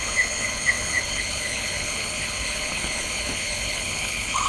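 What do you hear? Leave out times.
Canon EOS 500N's built-in motor rewinding the film back into its cartridge: a steady high-pitched motor whine.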